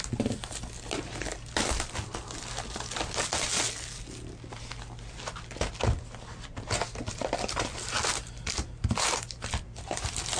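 Plastic shrink wrap crinkling and tearing as it is pulled off a sealed box of trading cards, in many irregular crackles, with foil card packs being handled near the end.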